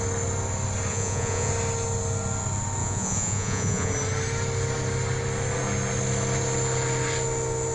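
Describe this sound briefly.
Align T-Rex 500 electric RC helicopter in flight: a steady whine from its brushless motor and drive gears with rotor-blade noise.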